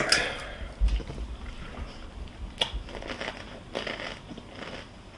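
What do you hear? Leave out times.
A hard, crunchy chip being bitten and chewed.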